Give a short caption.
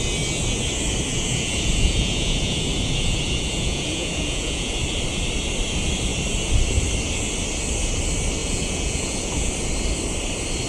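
Forest insects chirring in a steady, shrill chorus, with a low wind rumble on the microphone.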